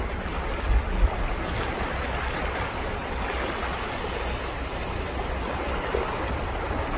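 Gentle sea waves washing on a rocky shore, a steady hiss, with low wind rumble on the microphone. A faint, short, high note recurs about every two seconds.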